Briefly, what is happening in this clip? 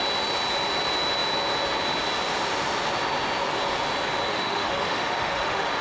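Jet engines of a Boeing 787 at takeoff power during its takeoff roll: steady, loud jet noise with a high, steady whine on top.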